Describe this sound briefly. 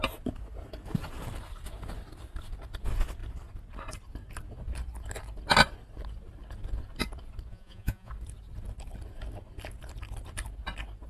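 Close-miked eating of instant noodles in spicy soup: wet chewing and mouth clicks throughout.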